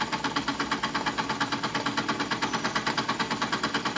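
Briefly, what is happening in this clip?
Two small Retrol model steam engines, a horizontal engine driving a dynamo and a beam engine with a flyball governor, running together on their boilers: a rapid, even beat of exhaust and moving parts over a steady hiss.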